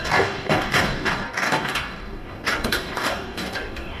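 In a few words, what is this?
school locker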